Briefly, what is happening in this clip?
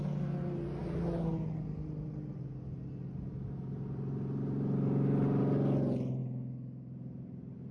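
Vintage race car engines passing one after another in a slow parade. Each swells in loudness as it nears and drops in pitch as it goes by, with revving between, about eight pass-bys in all.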